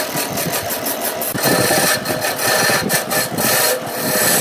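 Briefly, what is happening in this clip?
Hand-held turning chisel cutting a spinning wood blank on a wood lathe: a rapid, rhythmic scraping chatter as shavings peel off.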